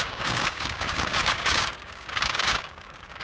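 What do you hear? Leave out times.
Supercharged Rotax three-cylinder engine of a Sea-Doo RXT-X RS jet ski accelerating hard.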